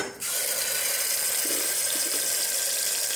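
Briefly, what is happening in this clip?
A string of sharp ticks.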